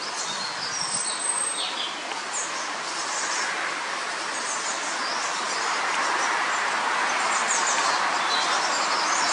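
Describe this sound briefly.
Woodland ambience.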